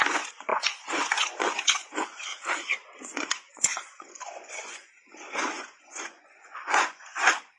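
Big bites of refrozen shaved ice coated in matcha powder being crunched and chewed: an irregular run of crisp crunches, about two or three a second, with one sharp crack about three and a half seconds in.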